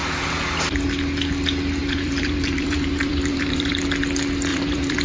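Cat lapping water from a drinking glass: many quick, faint wet laps over a low steady hum.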